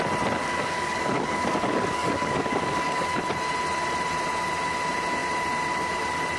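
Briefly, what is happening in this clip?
Steady rush of wind and engine noise at sea.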